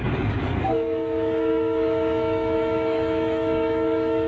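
Diesel locomotive's air horn sounding one long, steady chord of several notes at once, starting about a second in, over the running rumble of the train on the track.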